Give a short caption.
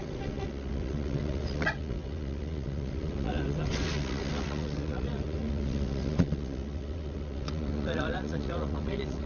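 Diesel engine of a vintage Mercedes-Benz truck heard from inside the cab, pulling the truck slowly onto a weighbridge.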